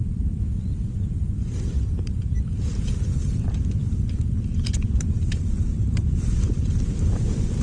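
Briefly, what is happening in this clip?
Steady low rumble of wind buffeting the camera microphone.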